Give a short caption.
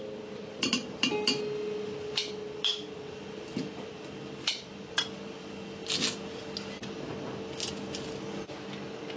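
Metal kitchen tongs clicking and tapping against a ceramic plate as grilled turnip wedges are set down.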